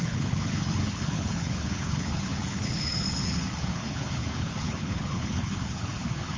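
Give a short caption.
Steady outdoor background rumble with a fainter hiss, unchanging throughout.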